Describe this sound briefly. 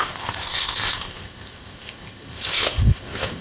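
Glossy slime mixed with clay being squeezed, twisted and stretched by hand, giving irregular clusters of sticky crackles and pops.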